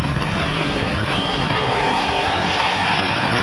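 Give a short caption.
Steady wind noise on the microphone with a low rumble underneath.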